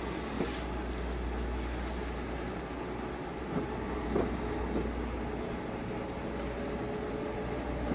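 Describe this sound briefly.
Harbour ambience beside moored fishing boats.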